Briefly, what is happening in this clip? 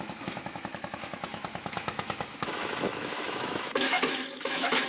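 Water gushing from a hand pump's spout into a bamboo basket of cut goat offal being washed, pulsing with the pumping and splashing over the pieces.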